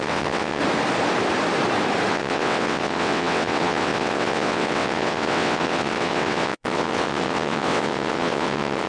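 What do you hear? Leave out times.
Loud, steady rush of whitewater cascading over flat rock at a waterfall.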